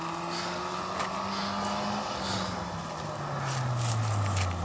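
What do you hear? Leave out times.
A car driving on a gravel road with a steady rush of tyres on gravel. Its engine note holds.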